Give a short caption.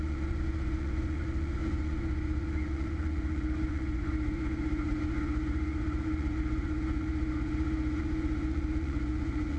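Single-engine Cessna's piston engine and propeller droning steadily, heard from inside the cockpit.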